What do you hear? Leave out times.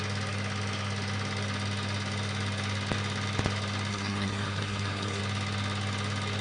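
Cine film projector running: a steady motor hum with a few sharp clicks scattered through it.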